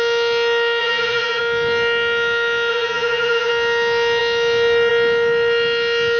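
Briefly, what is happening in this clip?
ACA Banshee outdoor warning siren sounding a loud, steady tone during its test, holding one pitch throughout.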